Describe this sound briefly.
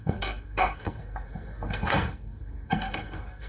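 Metal binder clips being pulled off a clamped two-part metal baking mould and set down, giving irregular sharp clicks and clinks of metal on metal and on the cutting board.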